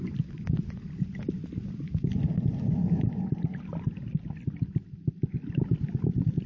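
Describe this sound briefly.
Muffled underwater noise picked up by a submerged phone.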